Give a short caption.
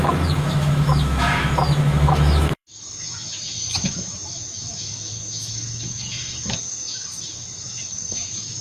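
A hen clucking, with her chick's high sliding peeps, over a steady low hum.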